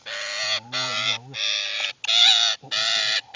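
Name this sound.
parakeet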